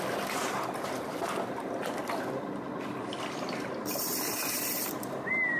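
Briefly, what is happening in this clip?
Water splashing and lapping as a hooked fish is fought at the surface beside the boat.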